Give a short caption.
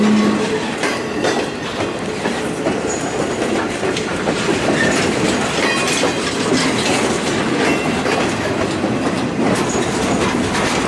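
Freight train of TTX flatcars rolling past: a steady rumble of steel wheels on the rails, with rhythmic clickety-clack over the rail joints and occasional thin wheel squeals.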